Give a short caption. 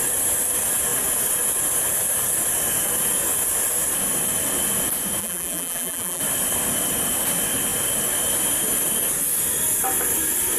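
Steady hiss of the gas flame from a burner on top of a gas cylinder, heating an aluminium pot of boiling noodles.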